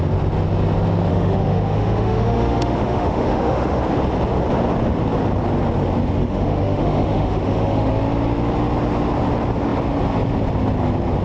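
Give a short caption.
KTM 1190 Super Adventure S V-twin engine under way on a winding road.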